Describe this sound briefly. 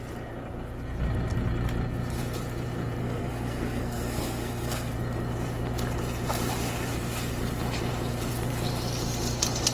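A fishing boat's engine runs with a steady low hum while a hooked mahi-mahi (dolphinfish) thrashes and splashes at the surface beside the hull as it is netted.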